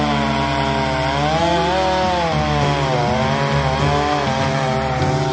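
Chainsaw cutting into a tree, its engine note wavering up and down as it runs under load.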